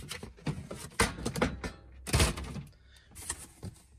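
Clear plastic storage tote and cardboard boxes being handled and shifted on a shelf: a run of thumps, scrapes and rattles, loudest about two and a half seconds in.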